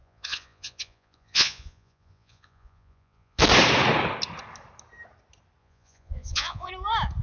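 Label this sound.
shotgun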